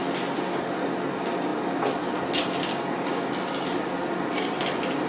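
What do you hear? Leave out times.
Kitchen knife cutting grooves into a peeled pineapple to take out the eyes, with a few sharp, irregular clicks of the blade and fruit against a plastic cutting board over steady background noise.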